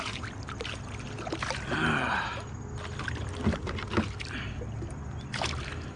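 Hooked chain pickerel thrashing and splashing at the surface beside a plastic kayak, with water sloshing and short knocks, two of them loudest about three and a half seconds in, over a steady low rumble.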